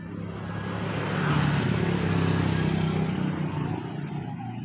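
Motorcycles riding past close by. The engine and road noise swells to a peak about two seconds in, then fades away.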